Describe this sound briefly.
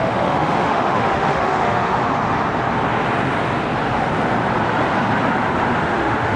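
Steady road traffic noise.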